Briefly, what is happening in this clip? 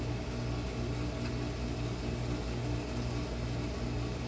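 Swimming pool pump motor running with a steady electric hum.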